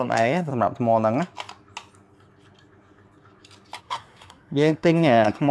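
A man talking, with a pause in the middle in which a few light plastic clicks come from AA batteries being pressed into the battery compartment of a toy drone's remote controller.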